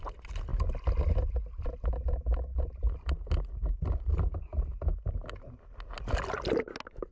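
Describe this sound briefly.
Water gurgling and sloshing around an underwater camera, with many small knocks and clicks.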